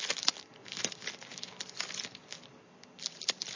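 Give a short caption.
Clear plastic sticker packets crinkling and rustling in irregular crackles as they are handled and shuffled.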